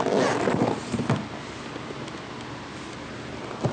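A box and its packaging being handled: rustling and scraping with a few sharp knocks in the first second and a half, then a quieter stretch, with more rustling starting near the end.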